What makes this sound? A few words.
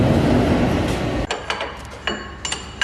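machine shop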